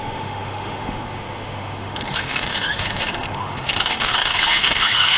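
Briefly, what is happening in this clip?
Wort pump running with a steady hum while it drains the kettle.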